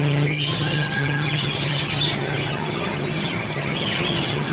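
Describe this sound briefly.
Many caged birds chirping and squawking in short, overlapping calls, over a steady low hum.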